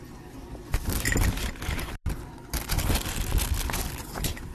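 Sheets of paper notes rustling and rubbing right against the microphone as they are moved and propped into place, starting about a second in, with a brief dropout in the middle.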